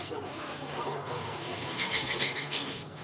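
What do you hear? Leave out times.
Compressed-air spray gun with a gravity-feed metal cup spraying paint: a steady high hiss, broken by short breaks several times as the trigger is let off between passes.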